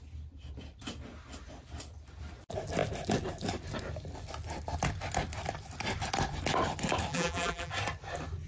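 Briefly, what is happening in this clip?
Large kitchen knife cutting through a whole raw fish on a wooden cutting board: rasping, tearing strokes of the blade through skin and flesh, with a few sharp knocks as the blade meets the board.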